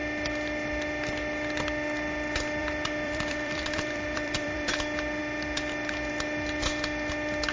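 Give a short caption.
Hydraulic press running with a steady hum as its plate slowly crushes a plastic toy police car.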